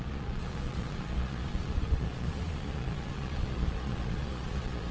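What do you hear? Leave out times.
Massey Ferguson IDEAL 7PL combine harvester running steadily while cutting wheat, with a tractor running alongside.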